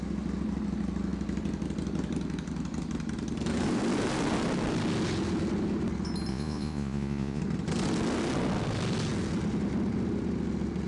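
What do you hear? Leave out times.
A 1980 Harley-Davidson FXB Sturgis Shovelhead V-twin is running on its freshly rejetted S&S Super E carburetor. The engine note is steady.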